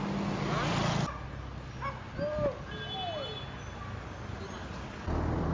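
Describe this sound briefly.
Road traffic close by: motorcycle and truck engines running and passing, with a steady engine drone and tyre noise, broken by abrupt cuts into a series of short clips. One quieter stretch holds a few short high-pitched squeaks.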